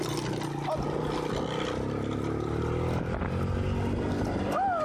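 ATV (four-wheeler) engine running while riding, its pitch rising as it speeds up about two seconds in.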